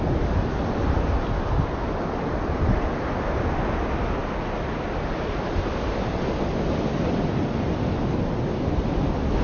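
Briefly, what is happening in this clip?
Ocean surf breaking and washing up a sandy beach, a loud continuous rush that swells and eases, with wind buffeting the microphone.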